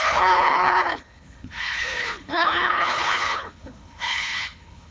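Cockatoo screeching, four loud harsh calls in a row, the first and third long and the second and fourth short.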